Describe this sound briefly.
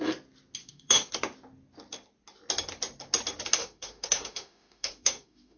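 Irregular sharp metallic clicks and rattles, some in quick clusters, as a milling cutter head is held in a MAHO milling machine's horizontal spindle and tightened with a long wrench.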